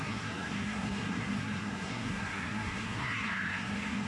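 Steady hum and rushing air of an inflatable bounce house's blower fan, with a faint high-pitched child's voice about three seconds in.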